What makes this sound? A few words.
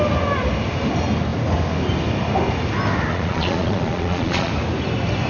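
rooster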